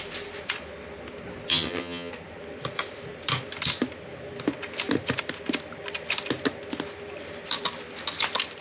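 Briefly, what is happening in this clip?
Plastic fuel pump module being prised and worked apart with a metal rod and pliers: irregular sharp clicks, snaps and knocks of metal on hard plastic, over a faint steady hum.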